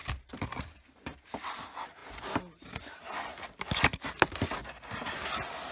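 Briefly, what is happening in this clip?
Cardboard box and packaging being handled and opened by hand: irregular rubbing and scraping with many small knocks and clicks.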